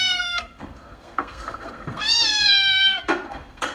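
Grey-and-white kitten meowing: the end of one long, high meow, then another full one about two seconds in, each rising at the start and then sliding slowly down in pitch.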